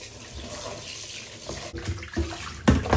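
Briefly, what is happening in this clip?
Kitchen tap running into a stainless steel sink while raw beef slices are rinsed by hand in a plastic basin, with splashes and a few knocks.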